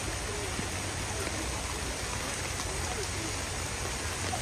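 Heavy downpour of rain, a steady hiss of rain falling.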